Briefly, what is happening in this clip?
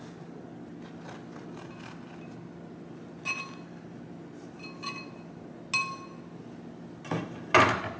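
A knife sawing through a baked bagel on a ceramic plate, a faint rasping.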